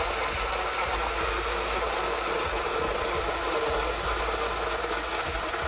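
Oster Blend N Go personal blender's 250-watt motor running at its single speed, the blade blending juice, fruit and ice in the sport bottle pressed down on the base. A loud, steady whirr.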